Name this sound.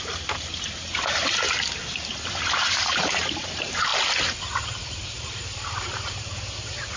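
foliage rustling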